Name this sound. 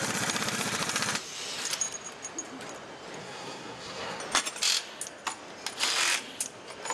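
power wrench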